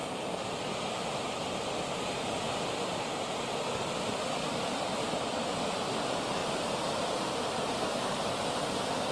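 Weco Blinkstars fountain, a Swiss-style ground volcano, burning with a steady rushing hiss as it throws up its column of sparks.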